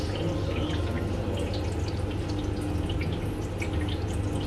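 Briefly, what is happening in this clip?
Aquarium water dripping and trickling in small scattered drops over a steady low pump hum.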